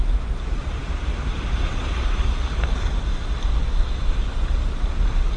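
Wind buffeting the camera microphone in a steady low rumble, with sea waves washing over shoreline rocks.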